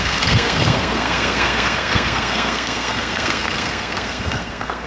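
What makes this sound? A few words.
applause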